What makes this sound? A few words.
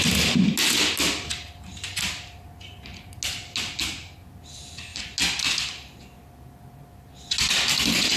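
dog paws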